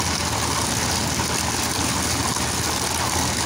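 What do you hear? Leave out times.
Hot spring water pouring from pipe spouts into a pool, a steady splashing and trickling.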